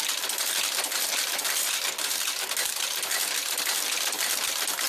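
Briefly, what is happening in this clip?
Monotype composition caster casting type from a punched paper ribbon.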